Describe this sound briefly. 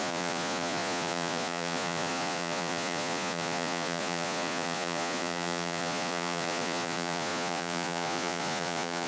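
Natural stream of clear water babbling, a steady, even rush of flowing water.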